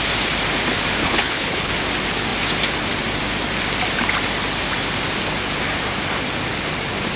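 Steady outdoor hiss with faint, short, high bird chirps now and then.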